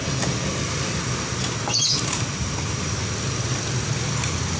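Steady low background rumble, with a few faint clicks and a short high chirp about one and a half seconds in.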